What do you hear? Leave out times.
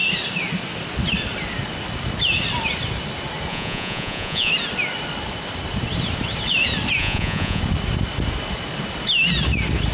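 Black baza calling.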